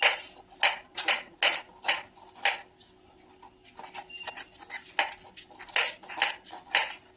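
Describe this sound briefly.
Kitchen knife finely chopping cauliflower on a round printed chopping board.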